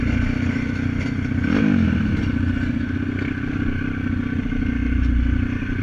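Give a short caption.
Dirt bike engine running steadily.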